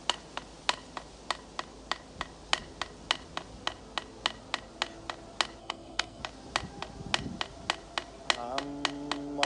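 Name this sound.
antler clapper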